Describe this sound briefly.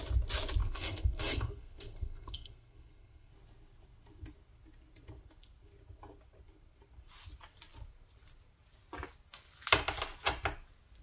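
Hand ratchet clicking in several runs of quick clicks as the bolts holding an old drive-by-wire throttle body to a GM LS truck intake are backed out.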